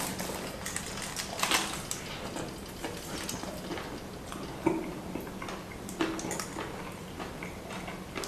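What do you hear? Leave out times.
Eating a foil-wrapped chicken shawarma up close.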